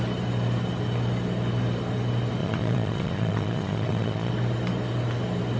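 Steady low hum of a rolled-ice-cream machine's refrigeration unit chilling the metal cold plate, with faint scraping as a brush is drawn over the frozen ice cream sheet.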